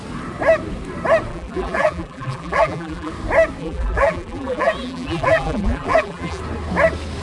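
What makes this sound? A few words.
dog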